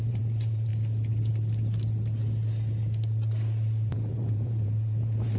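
Steady low mechanical drone at an unchanging pitch, with faint scattered clicks above it; it cuts off abruptly just before the end.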